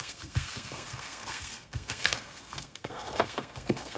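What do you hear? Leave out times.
Clear plastic stamps and their packaging being handled on a craft mat: irregular rustling and crinkling with scattered small taps and clicks.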